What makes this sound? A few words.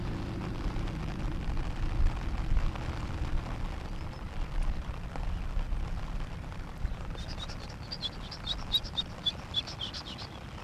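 rain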